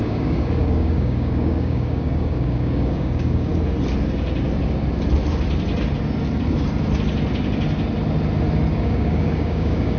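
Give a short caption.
Scania L94UB city bus running and driving, heard from inside the passenger cabin: a steady low engine and drivetrain drone mixed with road noise, with a few light knocks and rattles.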